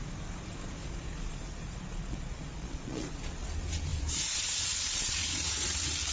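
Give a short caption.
A steady, quiet hiss from the gas burner heating a cast iron skillet.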